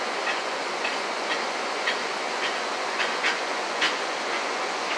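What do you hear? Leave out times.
Steady industrial machinery noise.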